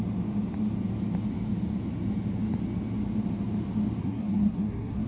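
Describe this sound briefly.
Airliner cabin noise while taxiing, heard from a window seat over the wing: a steady low drone and hum from the jet engines at taxi power and the cabin air system.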